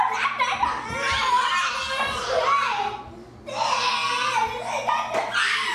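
A toddler's high-pitched babbling vocalizations, without clear words, in two long stretches with a short pause about three seconds in.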